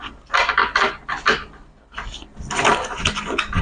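Playing cards being handled and shuffled by hand: two spells of crisp rustling and flicking, the first about half a second in, the second from about two and a half seconds on.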